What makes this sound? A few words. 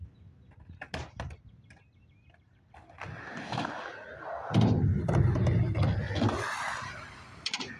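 skateboard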